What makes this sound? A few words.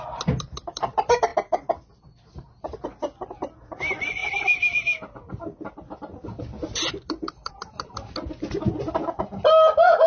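rooster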